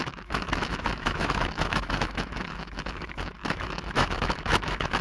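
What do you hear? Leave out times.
Mountain bike clattering down a rough trail: steady tyre noise on dirt and rock, with dense rattling and knocking from the bike.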